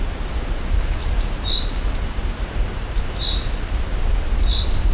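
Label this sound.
bird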